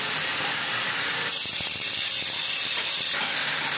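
Angle grinder cutting through the steel neck pipe of a stock motorcycle muffler: a steady, hissing grind of the disc on metal, its texture changing slightly about one and a half seconds in.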